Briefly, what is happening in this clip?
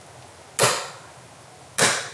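Fingertips poking into a thick, jiggly glue-and-borax slime made with bubble solution, each poke giving a sharp pop.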